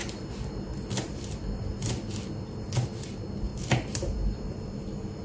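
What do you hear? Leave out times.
A knife slicing green onions on a wooden cutting board.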